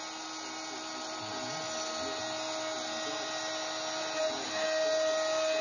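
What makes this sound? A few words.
CNC router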